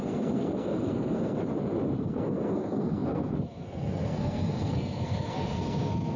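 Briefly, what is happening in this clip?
Jet Munt 100 model jet turbine running on the ground: a steady rush of noise with a thin high whine that climbs slowly in pitch.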